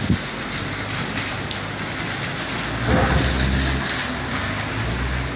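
Heavy rain pouring down, a steady even hiss, with a low rumble swelling about three seconds in.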